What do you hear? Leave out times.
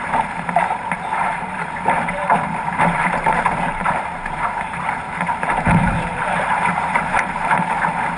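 Water rushing and splashing along the hull of a 505 two-person racing dinghy under sail, with wind buffeting the microphone. A single low thump late on.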